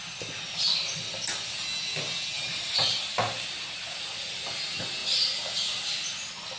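Spatula stirring and scraping macaroni in a nonstick frying pan, with a few sharp knocks against the pan. Short high chirps come about every two seconds, and a faint steady high tone sits underneath.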